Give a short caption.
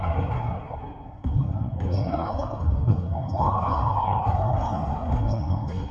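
Basketballs bouncing and being dribbled on a hardwood gym floor, a steady run of sharp knocks that echo in the large hall, with players' voices calling in the background.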